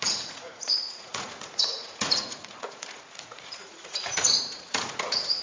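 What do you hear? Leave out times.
Pickup basketball game on an indoor court: basketballs bouncing in an irregular stream of thuds, mixed with short high sneaker squeaks on the floor.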